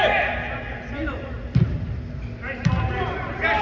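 A soccer ball kicked twice on artificial turf, two sharp thuds about a second apart, among players' shouts in a large indoor hall.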